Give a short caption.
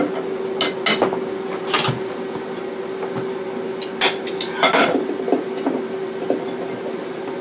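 Cutlery clinking against a ceramic plate and the air fryer's trays being handled: scattered sharp clinks and knocks.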